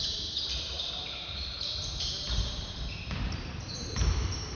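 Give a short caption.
A basketball bouncing on a wooden sports-hall floor as players dribble, with short thuds and the high squeaks of sneakers on the court.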